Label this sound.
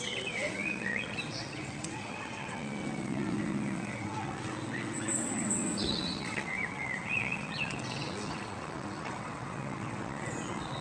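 bird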